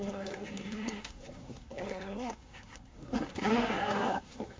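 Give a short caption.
Cormorants calling while being fed fish.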